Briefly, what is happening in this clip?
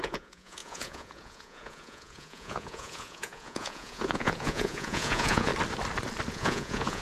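Mountain bike riding a rough singletrack trail: tyres rolling over dirt and stones with the frame and chain rattling and knocking.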